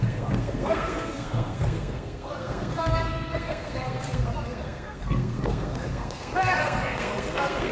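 Indistinct voices calling out in three stretches, over a background of repeated low thumps.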